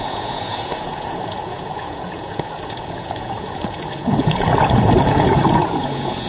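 Scuba regulator breathing underwater over a steady hiss. One loud burst of exhaled bubbles starts about four seconds in and lasts about a second and a half.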